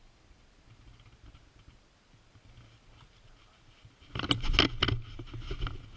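Handling noise from a spinning rod and reel worked right beside the microphone while freeing a snagged topwater frog lure. A faint low rumble gives way, about four seconds in, to loud, irregular clicks, knocks and thumps.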